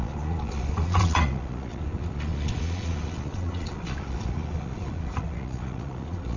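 Cooked chicken being handled on a wooden cutting board as bones are pulled from the meat, with small faint clicks and one sharp knock about one and a half seconds in, over a steady low hum.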